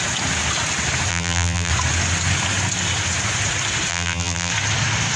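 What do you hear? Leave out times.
Heavy rain pouring steadily onto a flooded street, a dense, even hiss.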